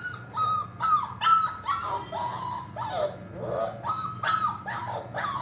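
Five-week-old German Shepherd puppies whining and yelping: a quick run of short, high cries, several a second.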